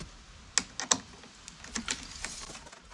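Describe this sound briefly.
Irregular light clicks and short rattles of a hand tool turning the mounting bolts of a car's door mirror.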